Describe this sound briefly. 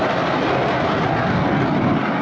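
US Navy F/A-18 Hornet jet taking off and climbing away, a loud jet roar with crackle.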